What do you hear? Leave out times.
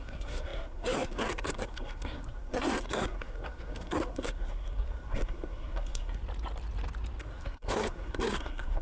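A person slurping up wheat noodles and chewing them, close to the microphone.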